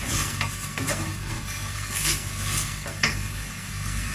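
Chopped onions sautéing in butter and oil in a stainless steel pot: a soft sizzle with a few short scraping strokes of a wooden spoon, and a sharp tap a little after three seconds, over a low steady hum.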